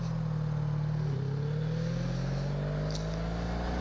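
1983 Honda V65 Magna's 1100 cc V4 engine under way on the road, with a brief break in its note about a second in and then a steadily rising pitch as the bike accelerates.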